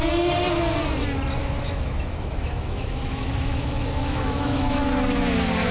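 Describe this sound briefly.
Quadcopter with Emax 2204 2300 kV brushless motors and 6-inch Gemfan props in flight, giving a steady propeller buzz.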